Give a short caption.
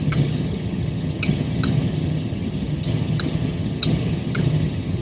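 Computer mouse button clicking: about fourteen short, sharp clicks at an uneven pace, often in close pairs, over faint room noise.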